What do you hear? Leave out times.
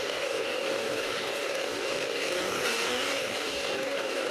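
Snowmobile engine running under way, its revs rising and falling.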